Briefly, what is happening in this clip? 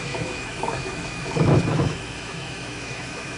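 Small battery pet paw trimmer running steadily with a thin, high motor whine as it clips the hair between a cat's paw pads.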